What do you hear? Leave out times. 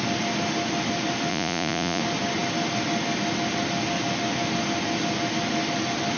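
Steady cabin noise inside a Boeing 777-300ER in flight: an even rush of airflow and engine noise with a constant mid-pitched tone running through it.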